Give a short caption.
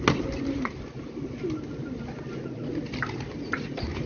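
A flock of domestic fancy pigeons cooing continuously, many voices overlapping.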